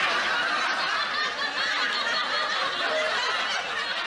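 A group of women laughing together, many voices over one another, cutting off abruptly near the end.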